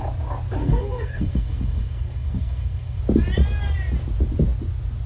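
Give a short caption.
Young kittens meowing.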